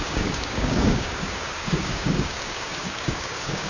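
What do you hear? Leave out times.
Steady rain, an even hiss.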